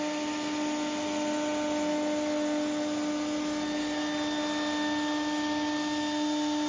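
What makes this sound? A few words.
CNC router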